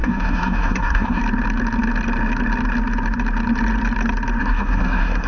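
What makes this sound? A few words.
race car engine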